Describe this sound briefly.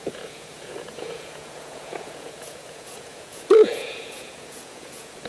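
A skier's breathing and sniffing over the faint hiss of skis sliding on snow.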